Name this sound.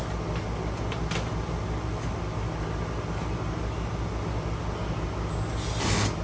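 air conditioner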